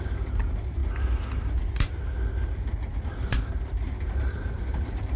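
Two sharp metallic clicks about a second and a half apart as the old spot-welded nickel strips are pried off the lithium-ion cells of a DeWalt DCB183 18V battery pack.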